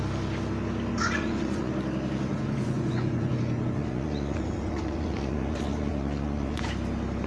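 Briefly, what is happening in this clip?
A steady low mechanical hum with a few faint clicks scattered through it.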